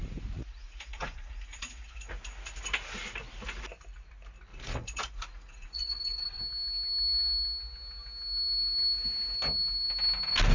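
Knocks, shuffles and keys jangling as someone climbs into a JCB 3DX backhoe loader's cab. About five and a half seconds in, a steady high warning beep starts as the ignition key is switched on and holds. Near the end the cab door shuts with a heavy thud.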